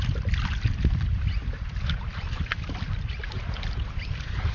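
Wind buffeting the microphone in a steady low rumble, with water lapping and splashing irregularly against a kayak's hull.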